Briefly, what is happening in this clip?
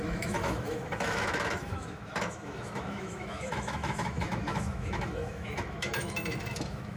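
A phone being handled and tucked into a pocket.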